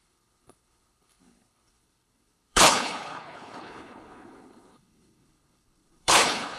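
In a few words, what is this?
pistol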